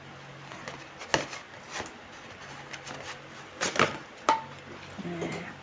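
Cardboard label sleeve being pulled off a stainless steel fry pan and the pan handled: quiet rustling with a few sharp clicks and taps, most of them about three and a half seconds in.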